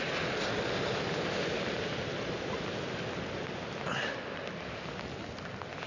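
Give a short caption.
Steady rushing noise of wind and sea surf on an open beach.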